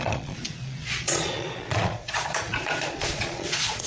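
Light clicks and knocks of a plastic Geberit flush valve being handled, its freshly reseated silicone seal pressed home, with the two loudest knocks about one and one and a half seconds in, over a faint steady hum.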